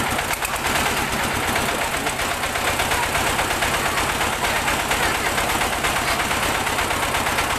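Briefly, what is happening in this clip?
Homemade công nông farm truck's single-cylinder D30 diesel engine being started.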